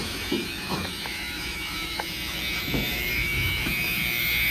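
Electric hair clippers running with a steady buzz, getting louder in the second half as they come closer.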